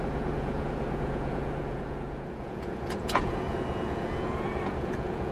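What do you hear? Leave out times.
Large truck's diesel engine idling steadily, heard from inside the cab.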